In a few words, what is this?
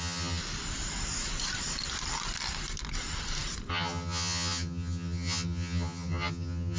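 spray paint can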